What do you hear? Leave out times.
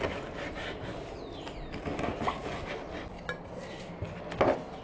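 Cutlery and dishes clinking and knocking, with scattered sharp clinks.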